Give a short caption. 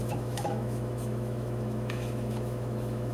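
Steady low electrical hum of a running appliance.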